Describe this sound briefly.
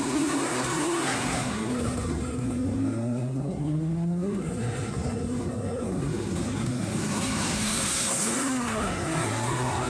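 Several cars' engines accelerating hard down a race track straight, one after another. Their pitch climbs through each gear, drops back at the shifts and falls away as each car passes.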